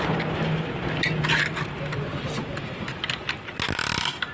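Ratchet-type piston ring compressor being tightened around a piston's rings with its ratchet key: scattered pawl clicks, then a quick run of ratcheting clicks near the end.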